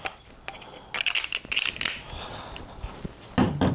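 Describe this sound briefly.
Handling noise from taking apart a hot air rework station: scattered clicks and scrapes of a screwdriver and of the unit's wiring, connectors and sheet-metal front panel being handled.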